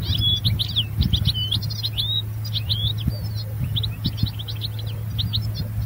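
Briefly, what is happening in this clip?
European goldfinch singing: a long, unbroken run of fast twittering notes with short buzzy trills. A steady low hum and a few low thumps lie underneath.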